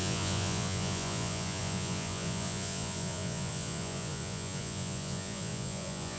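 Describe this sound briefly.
Motor vehicle engines and road noise.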